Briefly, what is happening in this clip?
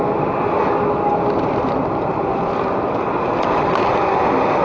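Truck driving along a highway, heard from a dashcam in the cab.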